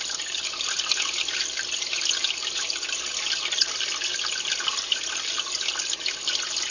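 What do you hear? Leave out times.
Steady trickling and splashing of aquarium water, a constant hiss with fine drips and crackle in it.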